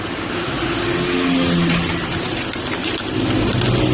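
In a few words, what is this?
vehicle engine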